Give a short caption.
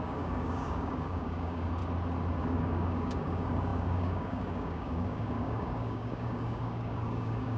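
Mazda Miata driving with the top down: its four-cylinder engine runs at a steady note under wind and road noise in the open cockpit.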